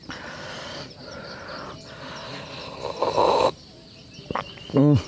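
Hot coffee being slurped from a stainless steel mug: a breathy sip of about three seconds that grows louder near its end. It is followed about five seconds in by a short vocal 'ahh'.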